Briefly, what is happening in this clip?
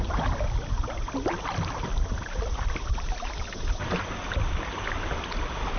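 River water burbling and lapping against a kayak's hull as it drifts through rippling current, with many small splashes throughout and a low rumble underneath.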